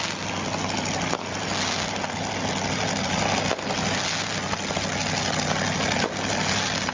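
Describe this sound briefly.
Peacemaker wheelstander truck's engine running steadily under a loud rushing noise, with a few sharp pops scattered through.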